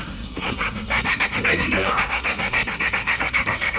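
Coarse 80-grit sandpaper rubbed by hand in rapid back-and-forth strokes over a molded-plastic steering wheel, scuffing its slick surface so the epoxy filler will bite. It starts softly, then settles into steady quick strokes.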